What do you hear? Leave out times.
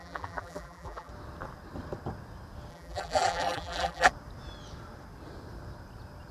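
Handling noise from the wing's onboard camera as the foam flying wing is picked up and carried: scattered knocks, rubs and rustles.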